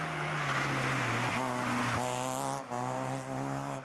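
Opel Astra hatchback rally car's engine at high revs as it goes past: the engine note falls over the first second and a half, then climbs to a higher steady note with a brief break near three seconds, as at a gear change. Its tyres squeal briefly a little after two seconds in.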